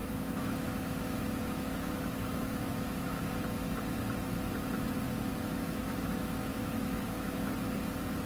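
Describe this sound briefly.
Steady mechanical hum with an even hiss, unchanging throughout: background machine noise in the room.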